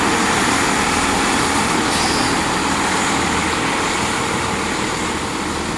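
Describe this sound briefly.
Chiltern Railways diesel multiple units running through a station: a steady, loud mix of diesel engine noise and wheels on rails.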